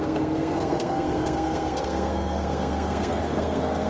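Rally car engine pulling hard at speed, its pitch climbing and then dropping at a gear change about two seconds in. Scattered sharp ticks sound over it.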